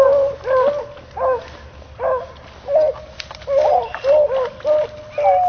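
A pack of beagles baying on a rabbit's trail: short, arched yelps repeating about twice a second, with several dogs overlapping in the second half.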